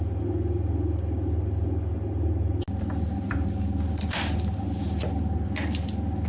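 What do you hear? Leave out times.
Kitchen food-prep handling sounds: scattered clicks, knocks and clatter of food and dishes set down on metal trays and the counter.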